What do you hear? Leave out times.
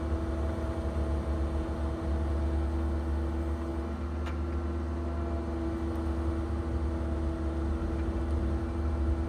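Cat 306 excavator running under hydraulic load as its boom and grapple move, heard inside the cab: a steady engine hum with several held tones.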